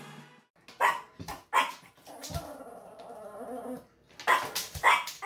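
Small dog barking: a few short, sharp barks in quick succession, a quieter pause, then another quick group of barks.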